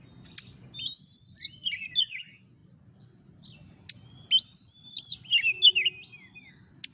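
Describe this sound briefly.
Oriental magpie-robin (kacer) singing vigorously.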